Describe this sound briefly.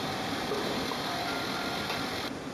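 HP OfficeJet Pro 9015 inkjet printer running its power-on initialization.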